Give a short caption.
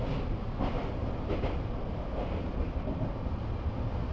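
Sagami Railway electric commuter train running on the rails.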